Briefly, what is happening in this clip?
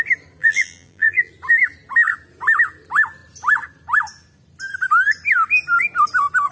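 Wild-caught white-rumped shama singing: varied whistled phrases of sliding notes, one held steady whistle.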